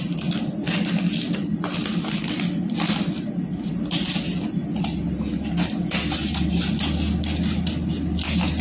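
Scissors snipping through several layers of folded paper in short, irregular cuts, with the paper rustling as it is turned in the hand.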